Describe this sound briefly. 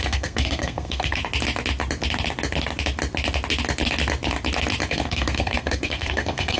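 Fast, continuous typing on a handwired mechanical keyboard: lubed Cherry MX Brown switches with Boba U4T stems in a 3D-printed plate, the whole board taped to cardboard, the keys clacking densely.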